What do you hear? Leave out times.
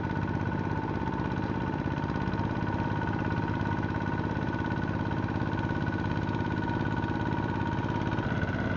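Kubota ZT two-wheel walking tractor's single-cylinder diesel engine running steadily under load as its cage wheels churn through the muddy rice paddy.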